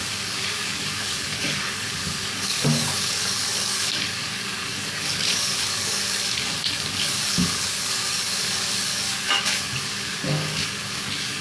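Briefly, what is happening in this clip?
Tap water running steadily into a stainless steel sink while a sponge is rinsed and squeezed under the stream. A few light knocks sound now and then.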